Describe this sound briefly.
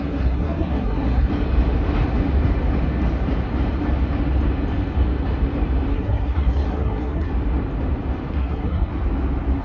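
Freight train of empty flatcars rolling past on the rails: a steady low rumble of wheels and cars.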